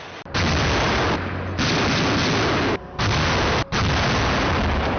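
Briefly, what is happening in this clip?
Military live-fire sounds in a run of short clips with abrupt cuts.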